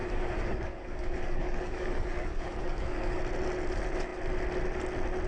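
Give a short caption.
iScooter iX4 off-road electric scooter riding along tarmac at speed: a loud rush of wind on the microphone and tyre rumble.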